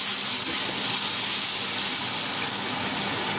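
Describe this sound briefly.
Sauce sizzling in a hot iron wok just after water is added, stirred with a metal ladle.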